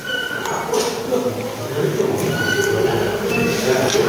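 Indistinct chatter of several people's voices, with a few short high-pitched calls.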